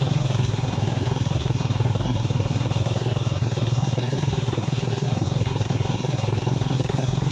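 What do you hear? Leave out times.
Steady drone of a moving vehicle's engine and road noise, heard from on board while driving.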